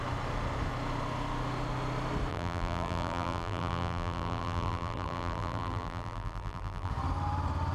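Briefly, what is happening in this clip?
Honda CBR500R's 471 cc parallel-twin engine running while riding, heard from the tank, its pitch rising and falling several times with the throttle, over steady wind and road noise.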